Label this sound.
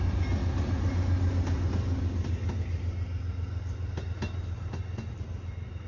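passenger train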